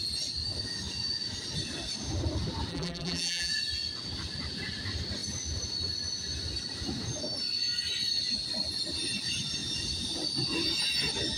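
A freight train's cars rolling past with steel wheels squealing against the rails: steady high-pitched squealing that swells and fades, over the rumble and clatter of the cars.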